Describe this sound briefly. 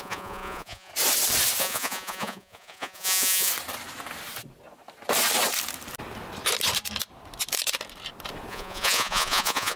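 Small objects cracking and crunching under a car tyre as it rolls over them, in a string of separate crushing takes that each start and stop abruptly.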